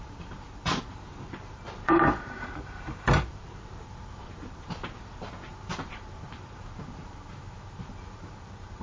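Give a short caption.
Kitchen clatter as pans, jars and utensils are moved about and set down on a worktop.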